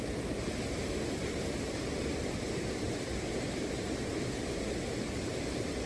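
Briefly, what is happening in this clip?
Steady rushing of water from a waterfall, an even, unbroken noise.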